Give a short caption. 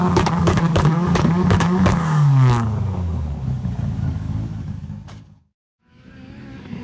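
Rally car engine revved hard.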